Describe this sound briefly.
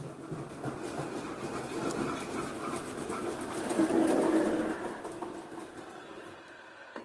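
Gauge 1 model train running on its track.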